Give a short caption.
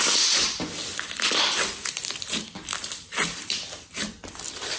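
Hands squeezing, stretching and pressing thick slime mixed with clay: sticky squishing and crackling in irregular bursts.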